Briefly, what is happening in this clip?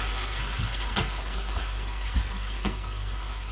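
Food sizzling in a frying pan on the stove: a steady frying hiss that slowly fades. A spoon clinks against the pan a few times.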